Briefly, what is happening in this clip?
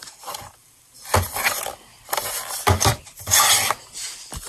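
Irregular clicks, knocks and light rattles of small plastic clocks being handled on a wooden bedside table, a few of them sharper bumps with a short high ring.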